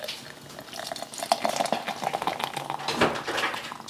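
Beer poured from a can into a glass: a steady run of splashing and crackling fizz as the foam rises, with one louder knock about three seconds in.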